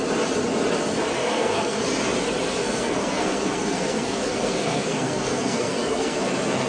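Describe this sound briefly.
Handheld canister-mounted gas torch flame burning with a steady rushing hiss, held on a motorcycle exhaust header pipe to heat it until the metal turns blue.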